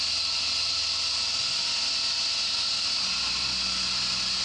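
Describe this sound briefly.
CNC mill end-milling aluminium, the spindle running steadily under a constant hiss from the mist coolant sprayer.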